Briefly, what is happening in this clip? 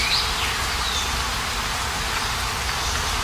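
Steady rain falling, with short high chirping calls now and then.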